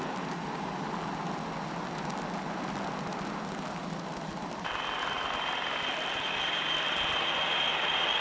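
Jet engine noise of the Boeing 367-80 (Dash 80) prototype's four Pratt & Whitney JT3 turbojets as it climbs after takeoff: a steady rushing noise with a low hum. About five seconds in the hum drops away and a high steady whine comes in over a brighter rush.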